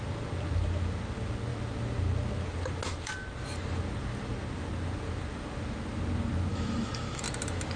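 Sharp metallic clicks from the mechanism of a 1961 Konica L 35mm film camera being handled: three clicks close together about two and a half seconds in, the last with a brief ring, then a quick run of small ticks near the end. A low steady hum runs underneath.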